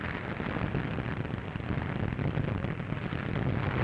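Dense crackling noise of the Hindenburg airship burning, on an old newsreel soundtrack, growing louder toward the end.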